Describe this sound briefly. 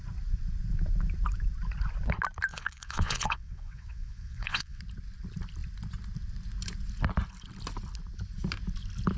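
Water sloshing and gurgling around a small boat, under a steady low rumble.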